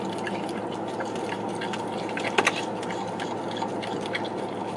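An English bulldog–beagle mix licking whipped cream out of a small paper cup: wet lapping and small smacking clicks over a steady low hum, with a quick run of sharper clicks about two and a half seconds in.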